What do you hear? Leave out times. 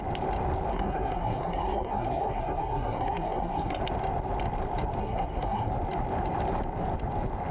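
Steady wind and tyre rolling noise of a bicycle ride picked up by a camera travelling with the bike.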